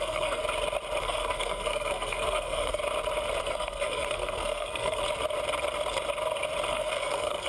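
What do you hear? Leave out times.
Mini bike's small engine running steadily under way, mixed with wind rushing over the microphone.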